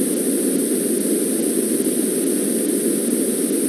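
Steady hiss and static of a video call's audio feed, with no speech: only the line's background noise.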